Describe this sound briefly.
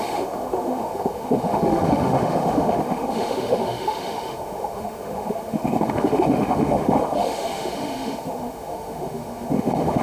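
Scuba regulator breathing heard underwater.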